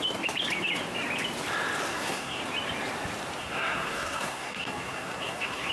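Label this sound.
bird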